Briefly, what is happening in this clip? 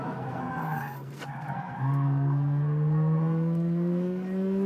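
Inside a car driven hard through an autocross course: the engine revs up in several long rising pulls, each dropping off abruptly as the driver lifts or shifts, and the tires squeal through the corners in between.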